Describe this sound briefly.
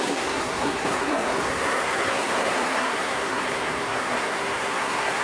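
Electric trams rolling along street rails, a steady rumble of steel wheels on track with a faint wheel squeal, along with passing car traffic.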